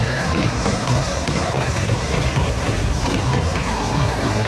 amostra gravada para video/projeção(ECCO/UFMT)
localizada no coreto da Praça Ipiranga
Centro, Cuiabá/MT - BRASIL
obs.: difusão de músicas e anúncios comerciais das lojas no entorno da praça